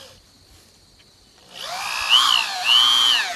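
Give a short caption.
Cordless drill driving a screw into a birch pole.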